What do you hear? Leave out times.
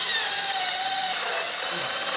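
INGCO corded electric drill in a drill stand running without a break as it bores down into a workpiece. Its pitch dips and recovers over and over as the bit bites under feed pressure.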